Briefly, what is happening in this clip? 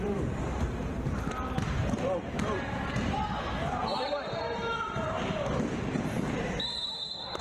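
Basketball dribbled and bouncing on a hardwood gym court amid the chatter of players and spectators in a large hall.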